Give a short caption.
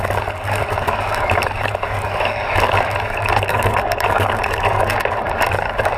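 Mountain bike rolling fast over a dry dirt and gravel trail, picked up by a bike-mounted camera: a steady rumble of tyres on dirt with the bike rattling over bumps and wind rushing over the microphone.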